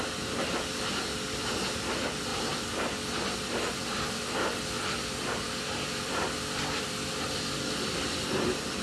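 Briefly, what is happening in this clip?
Electric pressure washer running, its motor and pump humming steadily under the hiss of the water jet spraying a boat deck.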